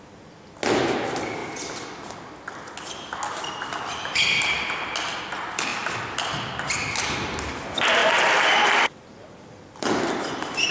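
Table tennis rally: a celluloid ball clicking off the bats and table in quick succession, with short high squeaks from sports shoes on the court floor. A loud burst of noise about seven and a half seconds in cuts off suddenly.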